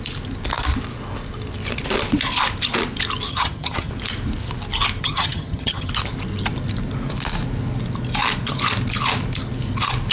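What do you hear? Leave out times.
A thin slab of ice being bitten and chewed close to the microphone: irregular, sharp crunches and crackles of breaking ice.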